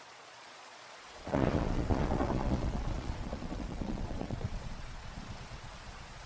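Steady rain, then a clap of thunder about one and a half seconds in that rolls on and slowly dies away over about five seconds.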